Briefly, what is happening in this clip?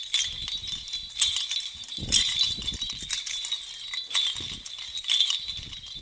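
Small metal bells on a hand-swung censer jingling steadily, the censing that opens Byzantine-rite Vespers.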